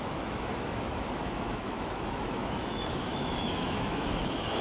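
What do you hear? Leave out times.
R-32 subway train pulling out along the elevated steel structure: a steady rumble of wheels on rail.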